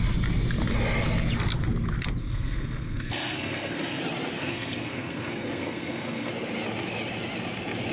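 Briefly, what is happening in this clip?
Water splashing and sloshing beside a kayak as a pike is let back into the water.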